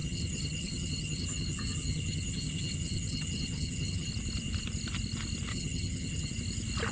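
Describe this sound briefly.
Night insects chirping: a high, evenly pulsed chirp over a steady high drone, with a few faint clicks from hands working in the grass.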